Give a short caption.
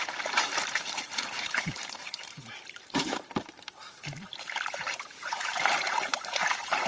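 Wet mud sloshing and muddy water trickling out through a perforated plastic basket as mud is scooped up by hand and sifted for fish. It comes and goes.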